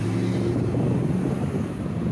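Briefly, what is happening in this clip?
City street traffic with motor vehicles passing.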